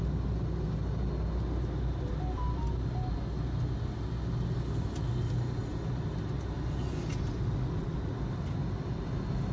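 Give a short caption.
Car driving, heard from inside the cabin: a steady low rumble of engine and road noise.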